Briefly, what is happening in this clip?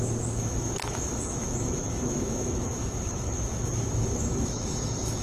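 Insects, crickets, trilling steadily at a high pitch, with a few short sharp clicks.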